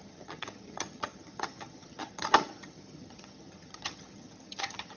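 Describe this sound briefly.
Irregular faint clicks and taps of a small screwdriver and hard plastic as screws are taken out of a keyboard's controller circuit board, with a few louder knocks scattered among them.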